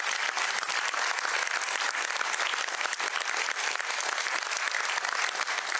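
Audience applauding steadily: many hands clapping at once, a dense unbroken patter.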